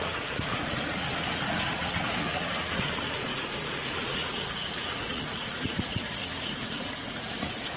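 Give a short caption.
Steady rush of running water in a fish-holding tank, with a few short sharp knocks.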